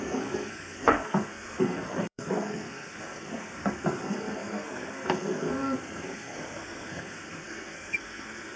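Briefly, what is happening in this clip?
Sewer inspection camera and its push cable being fed along a drain pipe: irregular clicks, knocks and scraping over a steady hiss. The sound is broken by a few short silent gaps.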